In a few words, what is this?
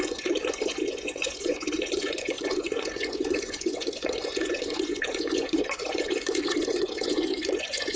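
urination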